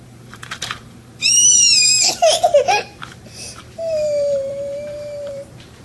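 A toddler vocalizing while playing: a high-pitched wavering squeal about a second in, a burst of choppy voice sounds, then a long steady hummed tone, with a few faint clicks of a plastic toy being handled before the squeal.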